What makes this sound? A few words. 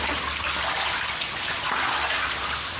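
footsteps in water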